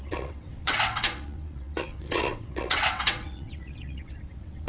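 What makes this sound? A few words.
toy tractor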